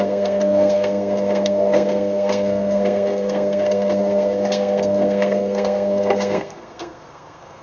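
Hotpoint First Edition HVL211 washing machine's drum motor running with a steady hum as the laundry tumbles, with scattered light clicks from the load in the drum, during the heating stage of a 90 °C cotton wash. The motor stops suddenly after about six and a half seconds.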